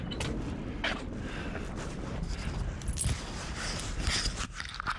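Handling noise: the camera rubbing and scraping against a knitted scarf and jacket fabric, with scattered knocks and rustles.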